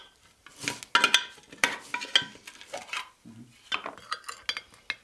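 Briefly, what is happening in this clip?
Crockery and cutlery clinking and clattering.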